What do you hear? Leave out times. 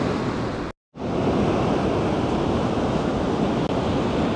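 Ocean surf washing on a beach, a steady rush of waves with wind buffeting the microphone.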